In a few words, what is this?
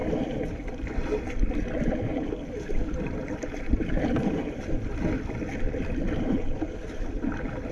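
water splashing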